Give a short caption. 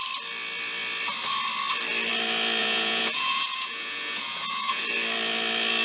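Electric hydraulic pump driving a low-clearance hydraulic torque wrench, running continuously.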